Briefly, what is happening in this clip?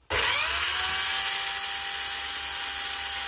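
Einhell corded variable-speed drill in a Wolfcraft drill stand starting with a whine, running briefly and spinning down. After a pause it starts again and runs steadily at high speed, its pitch dipping a few times.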